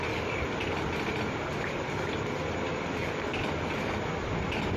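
Flat metal spatula stirring thick chana dal in a steel pan: a wet scraping with a few light knocks of metal on the pan, over a steady hiss.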